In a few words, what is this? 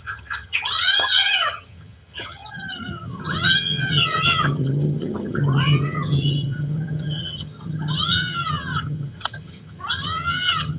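kitten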